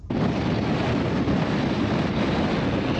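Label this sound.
wind noise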